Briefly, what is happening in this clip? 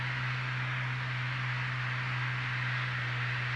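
Cessna 310's two piston engines and propellers droning steadily, heard inside the cabin, on final approach with the props and mixtures set full forward.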